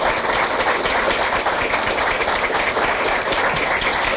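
Audience applauding: many hands clapping at once, a dense steady patter.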